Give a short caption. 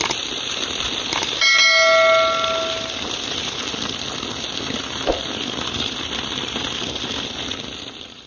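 Steady rush of water pouring from the outlet pipe of a 24 V DC solar submersible pump and splashing onto grass; the pump is delivering pressure.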